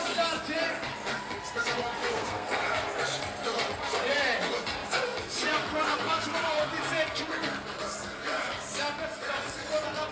moving down 8th Ave, Bulawayo, Zimbabwe - Radio Dialogues's procession
The bin-aural soundscape recording was made on 8th Ave in Bulawayo on the occasion of a celebratory procession of the Radio Dialogue community in the inner city for the 10th anniversary of the conversational circle Bulawayo Agendas and the launch of the Ideas Festival in the city.
25 October 2012